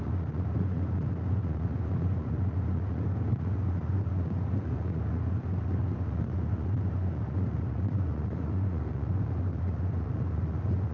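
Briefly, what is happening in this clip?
Cruiser motorcycle running at a steady highway cruising speed: an even low engine hum mixed with constant wind and road rush, with no change in revs.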